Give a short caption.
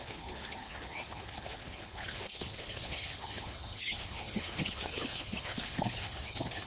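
Scattered light rustles and crackles of dry leaf litter as monkeys move about on it.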